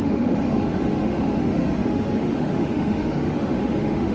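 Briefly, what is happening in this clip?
A steady, loud mechanical drone, like a large fan or blower running, with a faint hum in it and no change from start to end.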